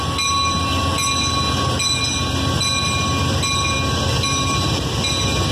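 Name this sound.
passenger train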